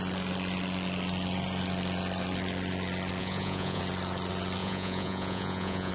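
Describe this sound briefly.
Diesel tractor engine running hard at steady high revs in a tractor tug-of-war.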